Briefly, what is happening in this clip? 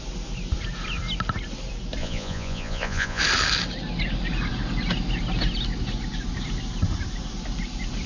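Tuxedo quail chicks giving short peeps and chirps as they move about the brooder.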